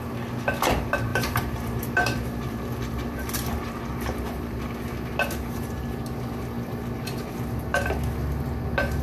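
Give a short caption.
Wooden spoon stirring mung bean sprouts in a stainless steel pot, knocking and scraping against the metal now and then, over a steady low hum.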